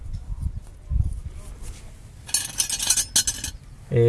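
Light metal clinking: a quick run of small sharp clinks lasting about a second, starting past the middle.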